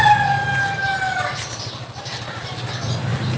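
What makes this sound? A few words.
rooster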